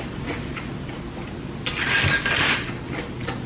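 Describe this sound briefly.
Close-up eating sounds: chewing a forkful of lettuce salad, with small wet mouth clicks.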